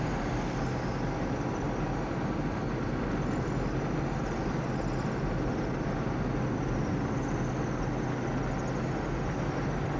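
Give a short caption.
A steady, continuous low mechanical rumble with a low hum, unchanging throughout, with faint steady high-pitched shrilling above it.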